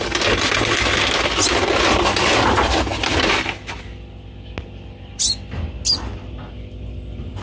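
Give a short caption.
Degu in a wire cage.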